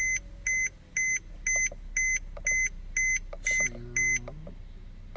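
Mercedes-Benz instrument cluster warning chime beeping steadily about twice a second just after the ignition is switched back on, stopping about four seconds in.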